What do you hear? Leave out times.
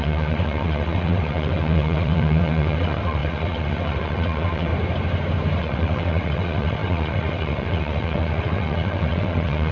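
A heavy truck's diesel engine idling, heard from inside the cab: a steady low hum with an even hiss over it.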